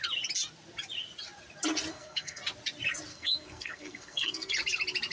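A mixed aviary flock of small cage birds (budgerigars, finches and Java sparrows) chirping and chattering, many high calls overlapping, with a few sharp clicks among them.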